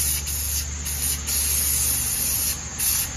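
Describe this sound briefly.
Aerosol spray-paint can spraying red paint in many short bursts over a welded repair on a mower deck frame, with a steady low hum underneath.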